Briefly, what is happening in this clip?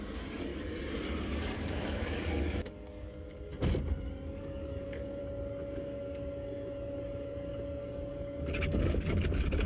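P-51 Mustang's liquid-cooled V-12 engine being started, heard from the cockpit.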